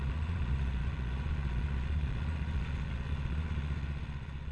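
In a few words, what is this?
boat engine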